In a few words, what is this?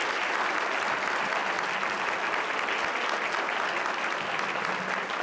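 applause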